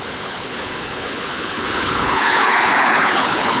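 A car passing on the road: tyre and road noise swelling steadily, loudest about three seconds in, then starting to fade.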